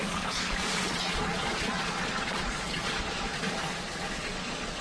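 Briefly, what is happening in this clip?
Water gushing from a large plastic water can into a big metal pot already partly full of water, splashing.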